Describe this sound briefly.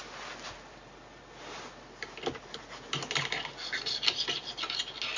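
A cleaning patch being run through the steel gas tube of an M1 rifle.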